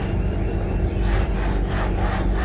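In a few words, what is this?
cloth wiping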